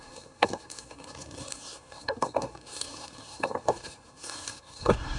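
Hand auger's spiral bit boring into a log by hand, the wood crackling and creaking in irregular short bursts as the bit cuts, with a sharp crack under half a second in.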